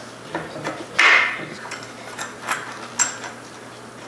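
Hand tools clinking against the metal of a bared engine head: one sharp clank a little over half a second in, then a few lighter metallic taps with a brief ring.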